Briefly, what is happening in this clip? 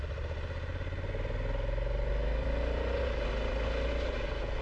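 Motorcycle engine heard from on board, its revs rising and falling, over a low wind rumble.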